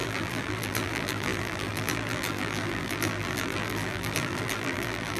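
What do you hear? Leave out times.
Automatic hinge-spring forming machine running steadily as it bends wire into double torsion springs, a continuous mechanical clatter of rapid clicks.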